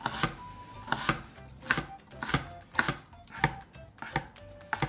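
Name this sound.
knife chopping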